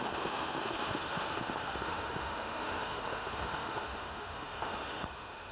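Firework rocket on the ground hissing as its fuel burns and pours out smoke without lifting off, with scattered small crackles. The hiss is strongest at first, slowly fades and drops off sharply about four and a half seconds in.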